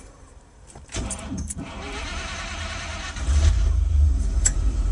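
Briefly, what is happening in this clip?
A few small switch clicks.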